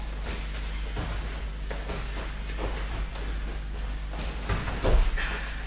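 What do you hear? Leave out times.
Dull thuds of a body landing on foam judo mats during tumbling exercises.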